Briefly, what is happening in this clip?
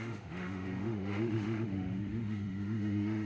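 Motocross dirt bike engines revving hard.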